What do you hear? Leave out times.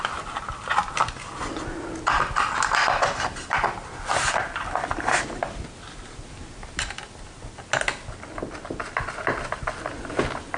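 Hand screwdriver driving screws into a metal-cased 84-volt battery charger while its metal cover and case knock together: scattered clicks and clacks.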